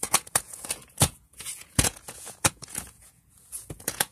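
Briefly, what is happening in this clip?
Plastic DVD cases being handled and moved about on carpet: irregular rustling, clicks and knocks.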